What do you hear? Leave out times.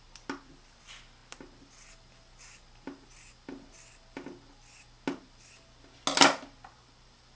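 Scissors cutting through a foam makeup sponge (beauty blender).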